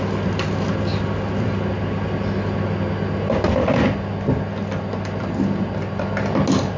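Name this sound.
microwave oven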